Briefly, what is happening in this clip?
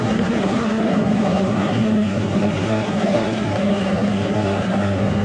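Several kyotei racing hydroplanes' two-stroke outboard engines running at full throttle together in a steady, overlapping drone.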